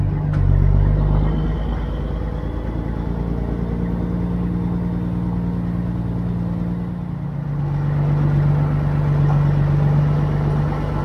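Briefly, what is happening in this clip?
Semi truck's diesel engine running.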